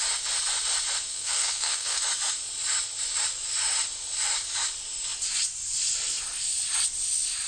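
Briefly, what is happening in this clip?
Airbrush spraying paint, a loud hiss that comes and goes in short bursts.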